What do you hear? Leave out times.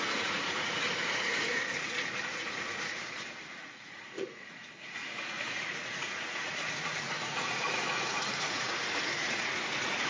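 Model railway trains and wagons running on the layout's track.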